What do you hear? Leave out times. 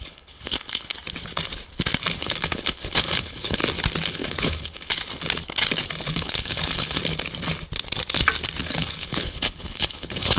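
Hands crushing and crumbling blocks of plain white gym chalk: dense crunching and crackling as the chalk breaks and flakes apart, with a few brief pauses.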